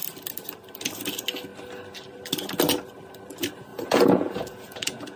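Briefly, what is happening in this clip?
Small handling clicks and rubbing of plastic RC-truck chassis parts as hands fit and fasten a pair of electrolytic capacitors onto the gearbox, with a few louder knocks.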